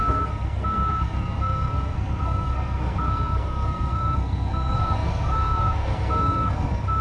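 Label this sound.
backup alarm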